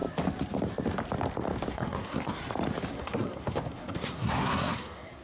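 Horses' hooves striking packed dry dirt as two horses trot around a yard: quick, irregular hoofbeats that thin out about three and a half seconds in. A short, noisy blast follows about a second later.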